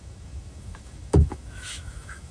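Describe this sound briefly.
Wooden candle-holder pieces handled and rubbed against each other and the table, with stretches of faint scratchy rubbing and a few sharp wooden knocks.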